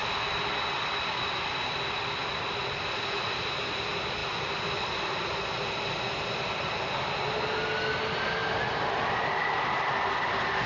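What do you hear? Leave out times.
Jet engines of several F-22 Raptors taxiing, their twin Pratt & Whitney F119 turbofans running at low power with a steady whine made of several high tones.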